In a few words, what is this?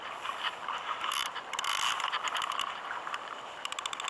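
fishing reel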